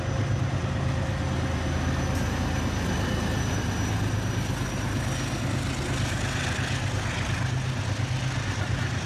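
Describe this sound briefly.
GE U20C diesel-electric locomotive's V12 diesel engine running with a deep steady throb, growing louder as the train approaches and passes.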